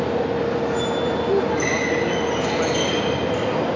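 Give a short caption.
Overhead crane carrying a suspended railway car, a steady hum with a continuous tone, over crowd chatter.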